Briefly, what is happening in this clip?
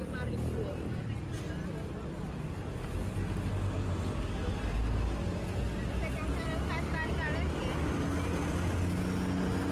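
Road traffic running steadily, a low engine drone from passing vehicles.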